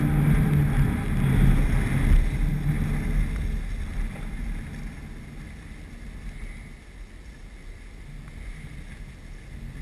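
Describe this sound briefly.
Wind rushing over the microphone of a camera carried by a skier on a downhill run, with the hiss of skis sliding on snow.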